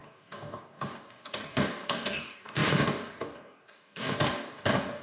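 Cordless drill-driver working screws in a metal electrical breaker panel: a string of separate knocks and short bursts from the driver, the loudest about two and a half seconds in.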